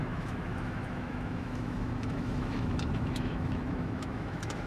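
Road and engine noise inside a moving car's cabin: a steady rumble of tyres on asphalt and engine. A low steady hum runs through it and stops a little past four seconds in, and a few faint clicks sound in the second half.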